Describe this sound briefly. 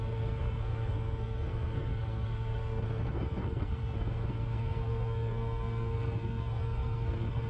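Simson S51's 50 cc single-cylinder two-stroke engine, breathing through two exhausts on a welded twin manifold, running at full throttle near top speed, a steady high drone whose pitch creeps slightly upward as the moped gains speed. Wind rushes over the microphone.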